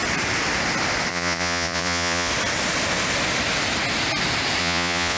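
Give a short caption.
A tall waterfall's white water rushing steadily, a constant roar heard close to the falls.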